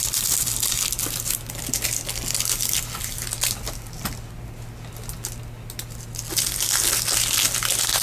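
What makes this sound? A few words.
card pack wrapper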